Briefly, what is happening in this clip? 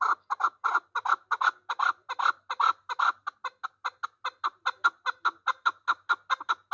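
Chukar partridge calling.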